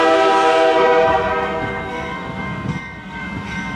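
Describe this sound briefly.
Norfolk Southern diesel freight locomotive's air horn as the train approaches.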